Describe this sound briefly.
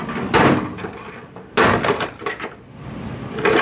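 Sledgehammer blows smashing a broken Keurig coffee maker on asphalt.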